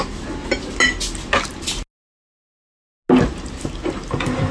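Light, scattered clinks and taps of cutlery against dishes at a meal, with a stretch of complete silence a little over one and a half seconds in.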